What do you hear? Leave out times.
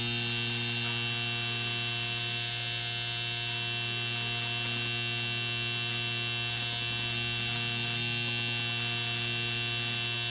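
Steady hum with a bright buzz on top from the device vibrating a plate of soapy water. The vibration keeps the surface rippling in a standing pattern so that water droplets bounce on it instead of merging.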